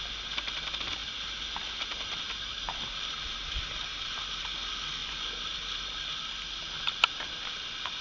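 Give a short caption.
A trotting horse's hooves clip-clopping on a tarmac lane.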